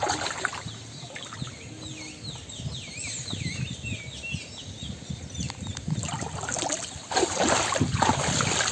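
Wind rumbling on the microphone, louder near the end, with a small bird chirping a quick run of high, falling notes in the middle.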